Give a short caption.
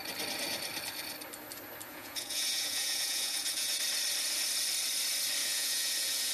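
Small metal lathe running, its tool facing the back of a rough-cast wheel.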